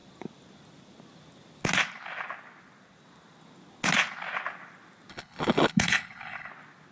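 Three shots from a Ruger 10/22 semi-automatic .22 rimfire rifle, about two seconds apart, each a sharp crack followed by a short echo.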